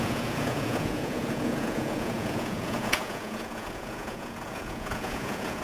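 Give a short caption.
A 1/6-scale radio-controlled Marder III tank running across concrete paving: the steady whir of its drive with the rattle of its tracks, swelling and easing as it changes speed.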